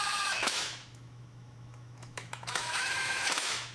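Cordless impact driver running in two bursts, the first stopping just under a second in and the second from under three seconds in until near the end. It is driving the T25 screws that hold the retaining clip onto a fuel rail.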